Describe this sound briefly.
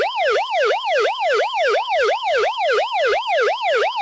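Ambulance siren in a fast yelp.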